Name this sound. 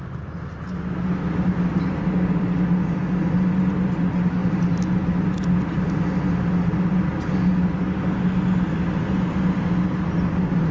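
engine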